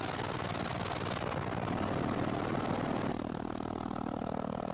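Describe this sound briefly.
Helicopter engine and rotor noise heard from inside the cabin: a loud, steady drone.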